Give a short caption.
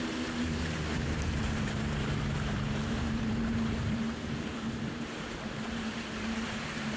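Jet ski engines running with rushing water and wind noise, the engine note stepping up and down with the throttle.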